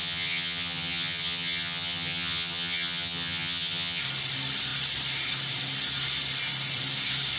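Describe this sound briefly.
CNC milling machine cutting aluminium with a small end mill: a steady hiss from the coolant nozzle blowing at the cutter, over the steady hum of the belt-driven spindle.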